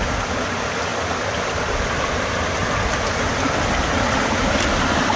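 A small forest creek rushing down over rocks below a beaver dam, a steady splashing flow that grows a little louder toward the end.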